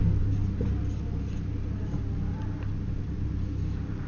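Marker pen on a whiteboard, writing digits in short scratchy strokes, over a steady low hum.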